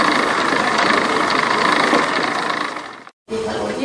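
A hand-turned wooden thread-winding wheel runs with a steady whirr as it winds thread from a large spool onto a small bobbin. The sound fades out about three seconds in, and after a brief silence a voice begins near the end.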